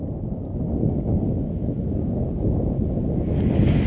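Wind blowing across the microphone: a steady low rumble that fades in at the start and builds gradually louder.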